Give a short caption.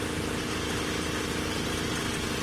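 Diesel semi-truck engine running steadily at low revs.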